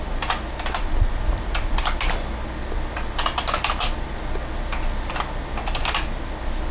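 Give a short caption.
Computer keyboard keystrokes: irregular typing, single clicks and quick runs of several keys with short pauses between.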